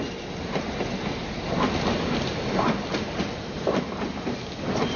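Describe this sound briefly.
Slow freight train of flatcars loaded with rail rolling past close by, wheels clattering over the rail joints, growing steadily louder.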